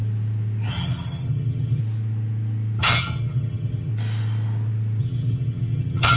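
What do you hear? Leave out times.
Loaded barbell with bumper plates clinking and knocking as it is pulled off the floor in a deadlift.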